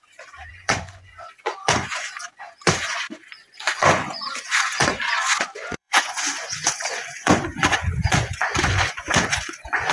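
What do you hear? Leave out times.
A machete chopping a banana stem against a wooden trough edge.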